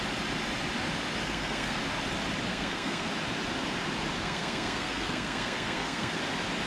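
Steady outdoor rushing noise with no distinct events, like wind or nearby water.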